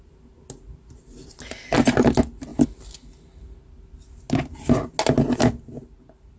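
Plastic ink pad case being handled: crackling and clicking of the plastic as the pad is opened and pressed down onto card stock. It comes in two bouts, about two seconds in and again around five seconds in.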